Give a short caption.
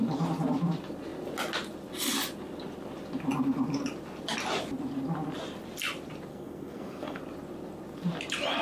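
Close-miked eating of a glazed fried chicken thigh: bites, wet chewing and lip smacks in irregular sharp clicks, with a few short low hums from the eater.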